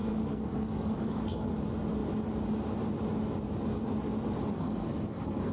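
Steady engine and propeller drone heard inside the cabin of a small turboprop airliner in flight on its descent, with a constant low hum and a thin high whine. A brief click about one and a half seconds in.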